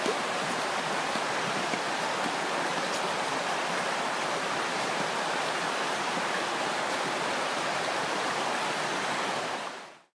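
Steady rush of flowing river water, fading out near the end.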